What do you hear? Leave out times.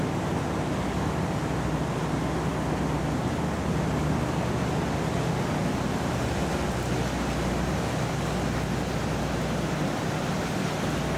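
A river cruise boat under way, heard from its open-sided cabin: a steady low engine drone mixed with the rush of water and wind along the hull.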